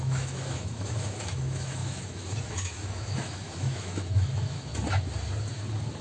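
Cattle feeding on chopped green grass stalks at a trough: crunching and rustling with a few sharp snaps, over a steady low rumble.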